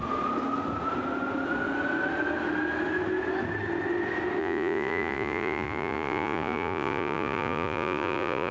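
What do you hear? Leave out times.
Tokyu 8500-series electric train heard from inside the car as it pulls away.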